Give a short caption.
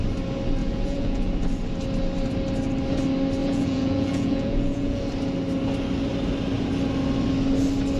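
Kobelco SK excavator's diesel engine and hydraulics working under load, heard from inside the cab: a steady drone with a constant whine and a few short knocks as the bucket digs into rocky soil and lifts its load.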